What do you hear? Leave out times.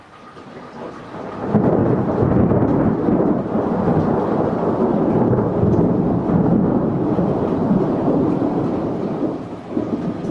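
Thunder from a nearby storm.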